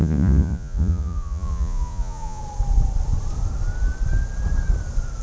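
Distant siren wailing in one slow glide, falling, rising again about three and a half seconds in, then falling once more. It sounds over heavy wind buffeting the microphone, which is the loudest sound.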